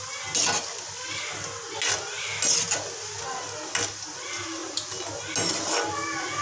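Pakoras sizzling as they deep-fry in hot oil in an iron kadhai, while a slotted metal spoon stirring them clinks and scrapes against the pan repeatedly.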